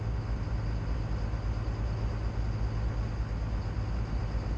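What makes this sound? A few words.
boat engine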